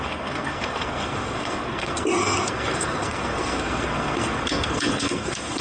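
Hand tools on a car's front brake caliper bracket: one metallic clink about two seconds in, then a quick run of sharp metal clicks near the end as a ratchet with a square-drive bit is fitted to the next bracket bolt.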